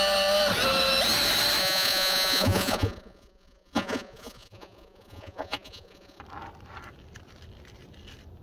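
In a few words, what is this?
power drill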